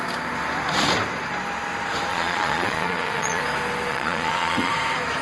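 Heavy machine's engine running steadily while it smashes seized car-audio speaker boxes, with a sharp crunch about half a second in and a thin steady whine over the engine.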